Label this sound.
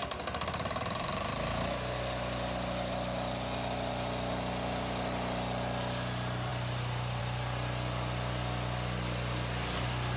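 diesel engine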